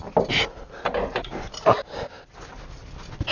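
Scattered clicks, knocks and rubbing as a new rear shock absorber is worked onto its mounting studs by hand.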